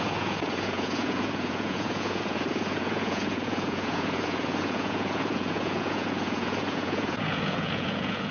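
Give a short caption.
Bell UH-1Y Venom helicopter running on the ground, its twin turboshaft engines and turning rotors making a steady drone with a low hum.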